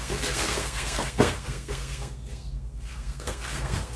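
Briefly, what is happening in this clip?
Zipper being drawn along the removable fabric divider panel inside a suitcase.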